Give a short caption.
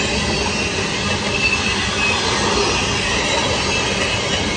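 Intermodal freight train's double-stack well cars rolling past at speed: a steady rumble and clatter of steel wheels on the rails, with faint high wheel squeal drifting in and out.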